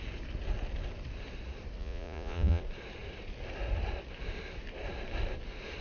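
Wind buffeting the microphone of a moving camera while riding a mountain bike down a gravel track, over the rolling noise of the tyres, with one sharp bump about two and a half seconds in.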